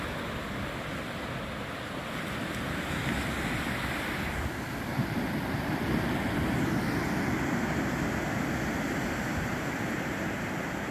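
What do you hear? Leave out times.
Surf of small waves breaking and washing up a sandy beach: a steady hiss of water that swells and eases, with some wind rumble on the microphone.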